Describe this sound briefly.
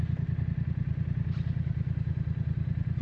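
Motorcycle engine running steadily while riding, a low, rapidly pulsing exhaust note with no change in speed.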